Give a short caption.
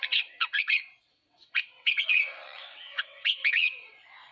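Caged red-whiskered bulbul singing in rapid bright phrases mixed with harsher chattering notes, in bursts broken by two brief pauses.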